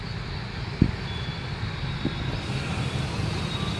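Steady low outdoor rumble, like distant road traffic mixed with wind on the microphone, with one sharp thump about a second in.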